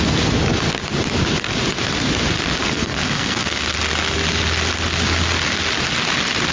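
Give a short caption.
Steady typhoon rain falling.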